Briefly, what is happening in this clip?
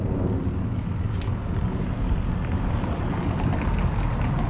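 Outdoor street ambience: a low, steady rumble of wind on the microphone and distant traffic, with a few faint clicks of footsteps on the cobbles.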